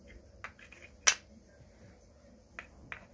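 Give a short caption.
Wooden shape-sorter pieces clacking as they are slid onto the wooden pegs of a stacking board and knocked against each other: about a dozen sharp wooden clicks at uneven intervals.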